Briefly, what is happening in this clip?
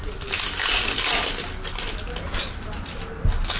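Foil trading-card packs (Panini Prizm basketball hobby packs) and box wrapping being torn open and crinkled by hand, in repeated irregular bursts of crackling.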